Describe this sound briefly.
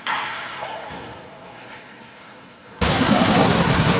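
A few sharp knocks echo in a large empty hall.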